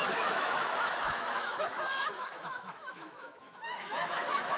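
Many people laughing together, like a laugh track. The laughter dips about three and a half seconds in and then swells again.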